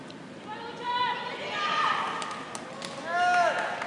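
Voices in a sports arena shouting cheers: drawn-out calls that rise and fall in pitch, the loudest a long arched call near the end, with a few sharp claps among them.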